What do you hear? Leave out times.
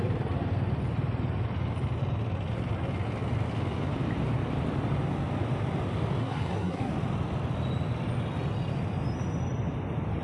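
Steady city road traffic: the engines of trucks and motorcycles running close by in a continuous low rumble.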